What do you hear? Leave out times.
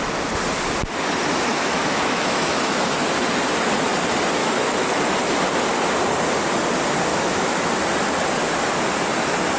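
Fast floodwater rushing and churning down a street in a steady, loud torrent.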